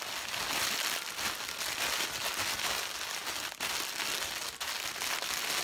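Clear plastic bag crinkling and rustling steadily as a plush doll is worked out of it by hand.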